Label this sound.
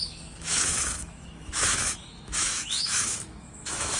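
gloved hand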